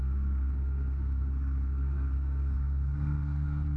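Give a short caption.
Jet ski engine running steadily.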